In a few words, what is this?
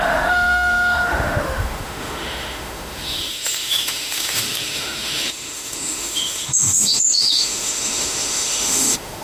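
rosehips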